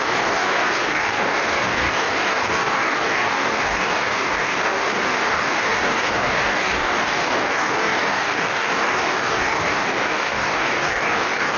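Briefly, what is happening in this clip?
Large theatre audience applauding steadily, dense clapping that holds an even level throughout.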